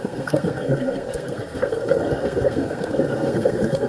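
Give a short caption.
Muffled underwater water noise picked up by a camera on a coral reef dive.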